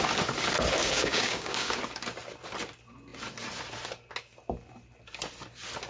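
Plastic bag of powdered sugar crinkling as a measuring cup is scooped into it, with one sharp knock about a second in. It goes quieter in the middle with a few small clicks, then crinkles again near the end.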